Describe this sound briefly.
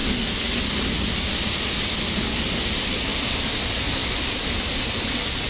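Water gushing from a fire hydrant broken in a car crash: a steady, loud rushing spray pouring down onto the cars and the flooded pavement.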